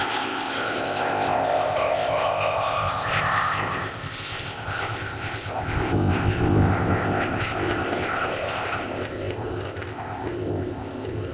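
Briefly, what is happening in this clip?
BAE Hawk T2 jet trainer's Rolls-Royce Adour turbofan on a low approach, growing steadily louder as it nears.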